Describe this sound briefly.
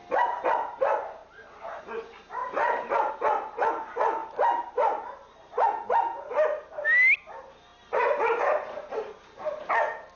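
Dogs barking in short, irregular bursts throughout, with one brief rising whine late on.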